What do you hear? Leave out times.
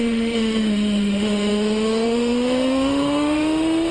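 Sport motorcycle engine running hard on track, its pitch climbing under acceleration and falling as the bike slows for corners, with a few brief wavers in the note. Heavy wind rush from riding at speed runs underneath.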